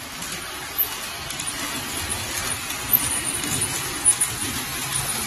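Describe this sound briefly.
Tomix N-scale model of the Odakyu Romancecar 50000 VSE running along its track: a faint, steady rattle of wheels on rail.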